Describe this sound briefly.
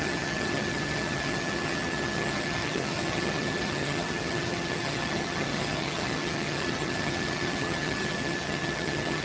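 Billet induction heating furnace running: a constant high-pitched whine held on one pitch over a steady industrial din, with a fainter lower hum.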